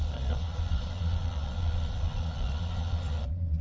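Steady outdoor background noise from a police body camera's microphone, a low rumble with an even hiss over it. The hiss cuts off suddenly about three and a half seconds in, leaving only a low hum.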